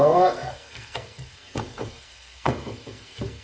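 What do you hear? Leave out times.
Wooden spatula knocking and scraping against a frying pan as pork mince is stirred: scattered light clicks.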